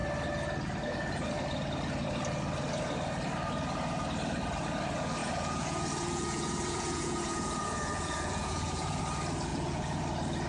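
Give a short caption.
Ursus C-330M tractor's two-cylinder air-cooled diesel engine running steadily as the tractor drives along, its pitch drifting slightly up and down.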